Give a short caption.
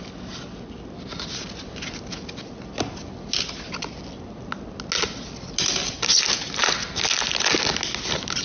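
A foil trading-card pack being slit and torn open.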